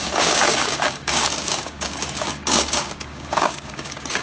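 Gel pens clicking and clattering against each other as they are handled and pushed into a storage box, a string of irregular clicks and rustles.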